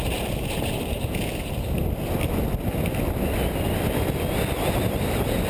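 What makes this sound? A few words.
wind noise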